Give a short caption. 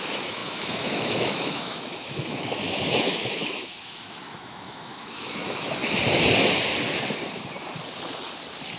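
Small Black Sea waves washing up onto a sandy, shell-strewn beach.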